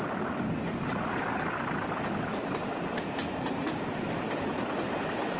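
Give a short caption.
Class 37 diesel locomotive's English Electric V12 engine working hard under power, heard from an open carriage window close behind it, over wheel and rail noise.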